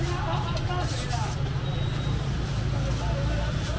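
Busy market ambience: indistinct voices of vendors and shoppers over a steady low rumble, with a brief clatter about a second in.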